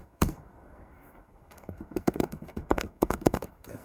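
Computer keyboard keystrokes: two taps near the start, then a quick run of typing in the second half.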